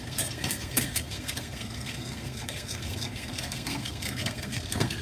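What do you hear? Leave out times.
Wire balloon whisk stirring brown sugar and water in an aluminium saucepan to dissolve the sugar, its wires clicking and scraping rapidly against the pan. A steady low hum runs underneath.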